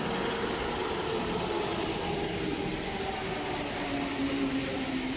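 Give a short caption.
SMRT C751B electric metro train pulling into a station, with the rumble of wheels on rail and a motor whine that falls in pitch as the train brakes to a stop.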